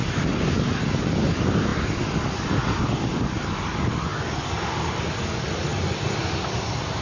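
Boeing 737-800's CFM56-7B turbofan engines at taxi power as the airliner taxis past: a steady low jet rumble with a faint high whine.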